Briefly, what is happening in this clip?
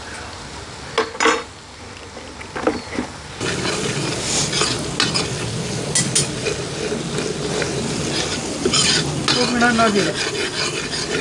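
Metal ladle stirring and scraping onion-garlic paste frying in oil in a kadhai, with sharp clinks as the ladle strikes the pan.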